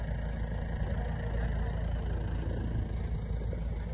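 Steady rumble of street traffic, with faint voices in the background.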